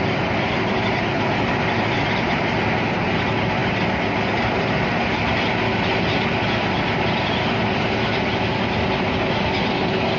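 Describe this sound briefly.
Steady engine drone and road rumble heard inside a coach cruising on a highway.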